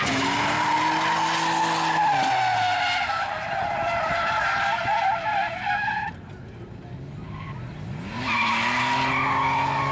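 Nissan Z31 300ZX drifting: the tires squeal under the engine held at high revs, and the engine note drops off about two and a half seconds in. The squeal stops about six seconds in. Then the engine revs up again and the tires squeal once more near the end.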